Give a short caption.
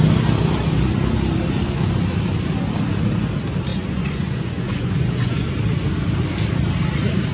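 Steady low rumble of road traffic, with a few faint ticks over it.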